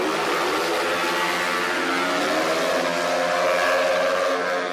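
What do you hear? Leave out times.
Racing 115cc automatic scooters running hard at high revs.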